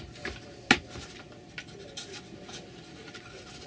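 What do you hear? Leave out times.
Irregular small clicks, taps and scratches of thin wooden ribs being handled and pressed into the slotted holders of a model ship's hull frame, with a few sharper clicks among them. A faint steady hum runs underneath.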